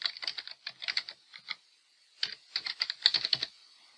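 Typing on a computer keyboard: a quick run of keystrokes for nearly two seconds, a short pause, then a second run that stops near the end. The two runs are a user name and then a password being entered.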